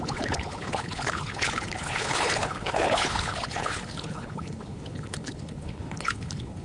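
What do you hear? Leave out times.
Hands splashing and sloshing through shallow muddy water and squelching into soft wet mud as someone gropes for fish by hand.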